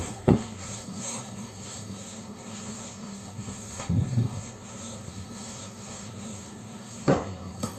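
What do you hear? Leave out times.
Plastic broom scrubbing and sweeping a wet tiled floor: scattered brush strokes and knocks of the broom head and handle, in clusters with pauses between, over a steady low hum.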